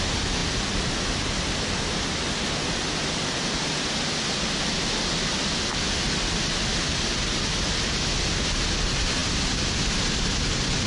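Creek water rushing steadily over rocks and shallow riffles, an even hiss with no let-up.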